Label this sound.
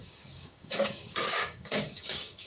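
spoon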